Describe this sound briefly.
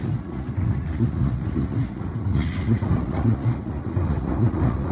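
An electric commuter train on the Keikyu Line passing close by at a level crossing: a loud rumble of wheels on the rails with a rapid pulsing clatter.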